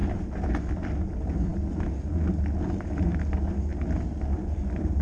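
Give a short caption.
Fat bike's wide tyres rolling on asphalt, a steady low rumble.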